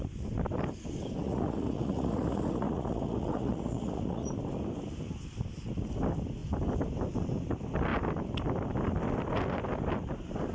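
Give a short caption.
Wind blowing across the phone's microphone: a loud, uneven low rumble that swells and dips with the gusts.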